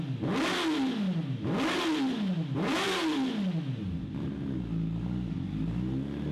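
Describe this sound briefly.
Honda CBR1000RR inline-four engine held at steady revs through the stock exhaust, with two brief dips in pitch.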